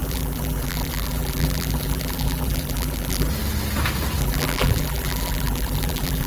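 Car engine idling steadily, with two sharp knocks about four and five seconds in, the second louder, as the jacked-up front wheel is steered to the left.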